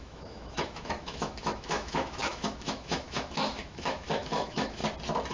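A deck of oracle cards being shuffled by hand: a quick run of sharp card slaps, about four a second, that stops near the end.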